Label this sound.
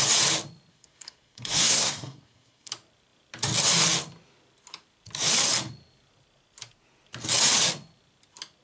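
knitting machine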